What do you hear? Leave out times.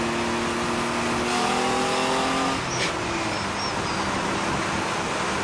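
Lowered mini truck running on the road, its engine revving.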